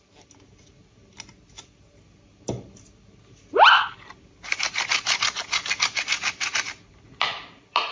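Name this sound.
liquid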